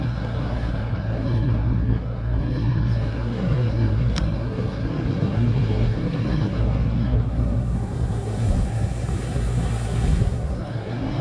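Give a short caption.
Wind buffeting the camera's microphone: a steady low rumble, with a higher hiss coming and going.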